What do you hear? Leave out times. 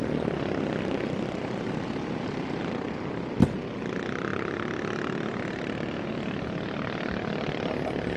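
Engines of a pack of junior off-road race karts running steadily as they race around a dirt track.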